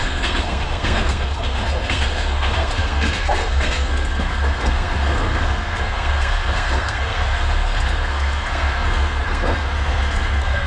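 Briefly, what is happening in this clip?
Moving passenger train heard from inside a sleeping compartment: a steady low rumble of the wheels and car, with scattered sharp clicks and knocks.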